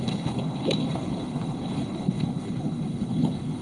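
A golf club striking the ball on a full approach shot from the fairway: one sharp, crisp crack about a second in, over steady open-air background hiss.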